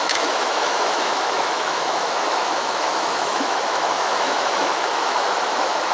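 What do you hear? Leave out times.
Steady rush of a flooded creek's flowing water.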